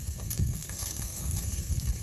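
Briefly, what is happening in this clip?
Rain drops tapping irregularly on the tent fabric.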